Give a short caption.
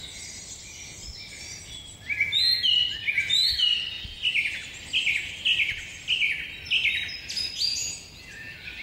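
Forest birdsong: several songbirds chirping and singing in overlapping phrases, with short lulls between.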